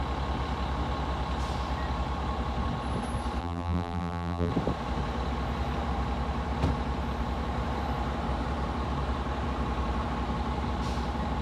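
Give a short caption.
Orion V transit bus engine running as the bus moves through the intersection, with a steady drone.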